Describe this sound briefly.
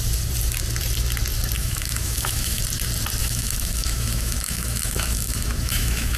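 A knife sawing through a crusty seeded bread roll.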